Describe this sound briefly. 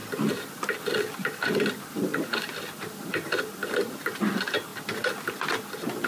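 Border Collie puppies play-fighting, giving many short growls and yips.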